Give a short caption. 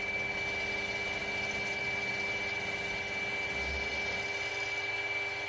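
Mini milling machine running steadily with a high whine.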